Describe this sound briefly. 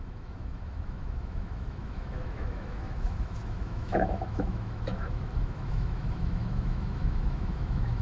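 Steady low rumble of a slow-moving electric car, mostly tyre and road noise.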